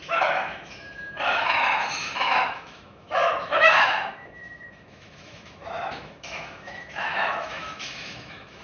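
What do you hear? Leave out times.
Blue-and-gold macaw squawking and calling over and over in loud, uneven bursts.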